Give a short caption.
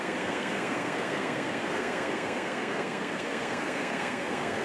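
Steady rush of a fast, white-water mountain river.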